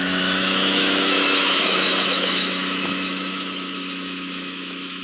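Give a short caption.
Mahindra 275 DI tractor's three-cylinder diesel engine working under load as it pulls a disc harrow, revving up and holding steady, with its pitch falling and rising again several times and the sound jumping abruptly at the cuts.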